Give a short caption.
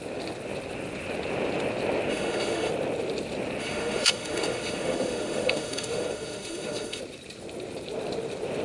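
Mountain bike riding along dirt singletrack.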